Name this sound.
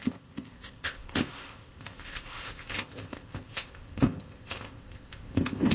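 wrapping paper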